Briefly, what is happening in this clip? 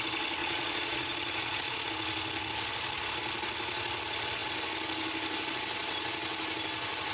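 Drill press spinning a Stew-Mac Safe-T-Planer cutter disc, planing the face of a wooden block clamped in a vise.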